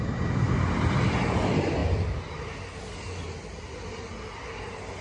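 South Western Railway diesel multiple unit, with what is taken for a Class 158 on the front, running through the station at speed without stopping. The wheel and engine rush starts abruptly and is loudest for the first two seconds as the front passes, then settles to a steady, lower rumble as the coaches go by.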